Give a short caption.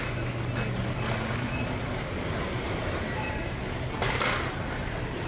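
Plastic shopping cart rolling over a tiled store floor: a steady low rumble from its wheels.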